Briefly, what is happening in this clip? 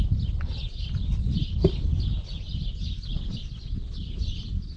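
Rural outdoor ambience: birds chirping over a low, uneven rumble.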